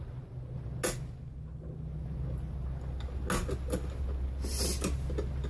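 Miniature aluminium floor jack being worked by its handle: a handful of small metallic clicks and taps, the sharpest about three seconds in, over a low steady hum.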